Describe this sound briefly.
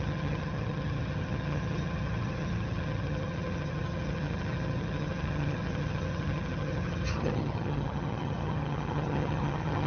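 Stand-on lawn mower engine running steadily under load.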